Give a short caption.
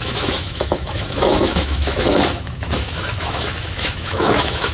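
Packaging rustling and crinkling in short, irregular bursts as a doll is unpacked from its box.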